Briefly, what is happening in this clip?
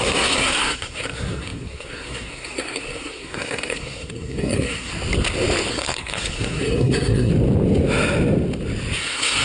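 Telemark skis scraping and carving across packed snow through a series of linked turns, mixed with wind rushing over the body-worn camera's microphone.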